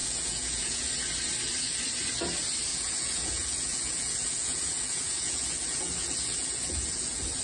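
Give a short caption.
Burger patties sizzling in a frying pan, a steady high hiss, with a few scattered clinks and scrapes of a metal spatula against the pan.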